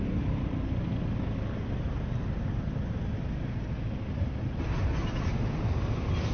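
Steady rumbling road and wind noise from riding an e-bike through street traffic behind a car, getting hissier about four and a half seconds in.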